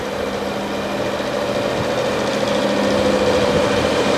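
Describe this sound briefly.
WestRail Prospector diesel railcar set pulling out and passing close by, its diesel engines running under power with a steady hum and a higher whine.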